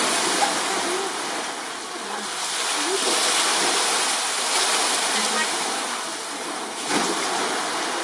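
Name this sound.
running water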